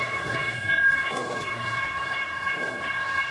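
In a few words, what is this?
crossing bell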